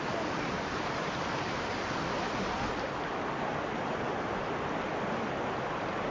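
River water rushing steadily over a low weir and through the shallows, an even, continuous rush.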